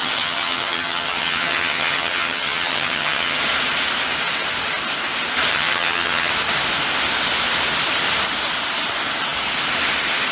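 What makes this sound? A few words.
rain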